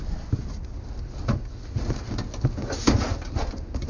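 Several short knocks and clunks of boxes and objects being handled and moved, the loudest about three seconds in, over a steady low rumble.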